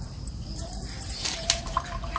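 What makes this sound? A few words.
water pouring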